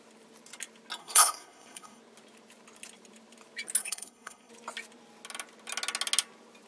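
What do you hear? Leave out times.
Scattered light metallic clinks and handling noises from metal parts being worked on.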